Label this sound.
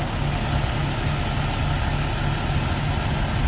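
fire engine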